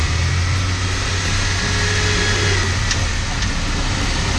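Jeep Wrangler driving: a steady low engine drone with road and tyre noise.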